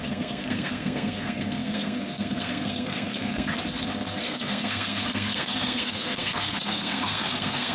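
Tengra catfish frying in hot oil in a pan, sizzling with many small crackles. The sizzle grows steadily louder as more fish go into the oil one by one.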